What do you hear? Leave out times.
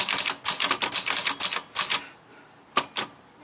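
Keys of a 1960 Royal Royalite manual portable typewriter, freshly cleaned and serviced, typing a line: quick runs of sharp clacks as the typebars strike, with a few short pauses between runs.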